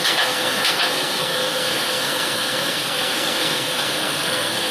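Steady hissing industrial machinery noise with a faint constant hum around a sorghum steaming vessel, with a few short clatters in the first second.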